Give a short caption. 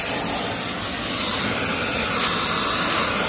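Handheld gas torch flame hissing steadily while it heats a copper pipe joint for soldering.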